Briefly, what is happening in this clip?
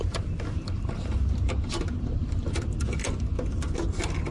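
Scattered small clicks and rattles of hands working wires and multimeter test leads inside an air-conditioner control compartment, over a steady low rumble.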